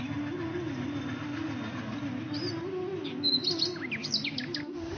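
Small birds chirping in short sliding notes over a steady low rumble and wavering hum from a passing train; the rumble cuts off abruptly near the end.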